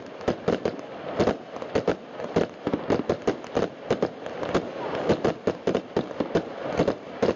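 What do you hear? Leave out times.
Fireworks display.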